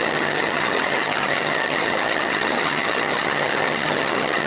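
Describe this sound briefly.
Steady chorus of insects.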